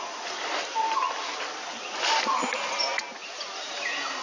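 Outdoor tree-canopy ambience with several short, high chirping calls and two sharp clicks about half a second apart, the second the loudest.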